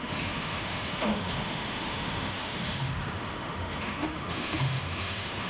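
Steady hissing noise from a resistance spot-welding machine joining steel wire rods into a grid, with a couple of faint clicks. The hiss thins out briefly about two and a half seconds in, then comes back.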